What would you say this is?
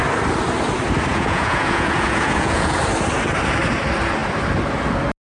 Sound effects > Vehicles
Sun Dec 21 2025 (5)
highway, road